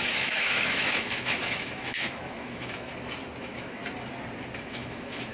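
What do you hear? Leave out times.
Thin Japanese kite paper rustling and crinkling as the sail is handled and lifted.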